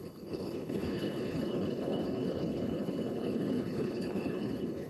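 Propane flame burning in a homemade 50 cal ammo-can fire pit, a steady rushing noise that grows louder about a second in as the flame is turned up at the tank, with a faint high whistle over it.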